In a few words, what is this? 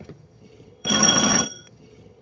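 doorbell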